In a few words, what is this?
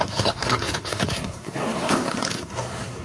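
pressure washer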